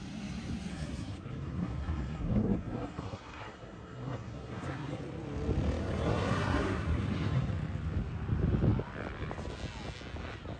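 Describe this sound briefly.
Motocross bike engines on a dirt track, revving up and dropping off again and again as riders accelerate and ease off.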